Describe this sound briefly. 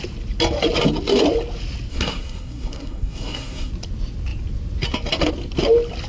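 Hand-cranked ice auger boring through lake ice.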